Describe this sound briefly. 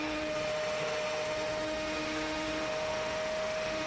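Aerobird Extreme RC plane's electric motor and propeller whining at a steady pitch, heard from the onboard camera over a constant rush of wind, very loud.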